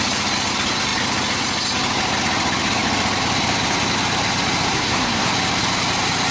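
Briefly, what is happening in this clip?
Large vertical band saw running steadily as a plank is pushed through it and ripped lengthwise, a loud machine noise that holds level without a break.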